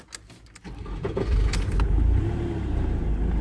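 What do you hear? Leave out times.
A few light clicks.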